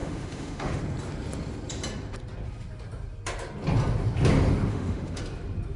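Lift car's sliding doors moving, with footsteps and handling noise on the steel checker-plate floor; a low rumbling, loudest about four seconds in.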